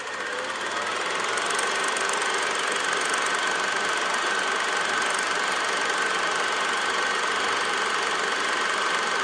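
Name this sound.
machine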